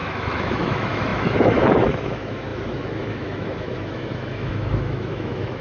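Motorcycle engine running steadily while riding, with wind rushing over the microphone; the noise swells briefly about one and a half seconds in.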